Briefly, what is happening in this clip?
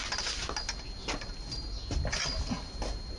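Small clicks and scrapes of a thin metal rod being worked through a skinned lamb's leg and against a steel roasting spit.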